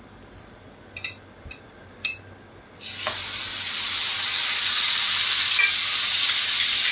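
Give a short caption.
Eggplant omelette frying in oil in a nonstick wok, with a steady sizzle.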